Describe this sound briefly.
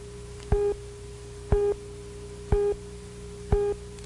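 Film-leader countdown beeps.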